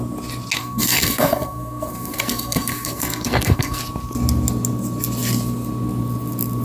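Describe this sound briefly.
A pen scratching on a paper collector's checklist, marking the circles beside the pictured figures. It starts with scattered taps and paper rustles.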